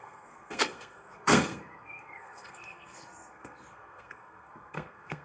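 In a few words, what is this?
pickup truck bed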